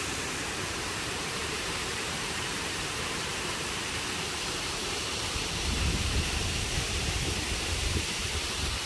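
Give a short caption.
Waterfall cascading onto rocks.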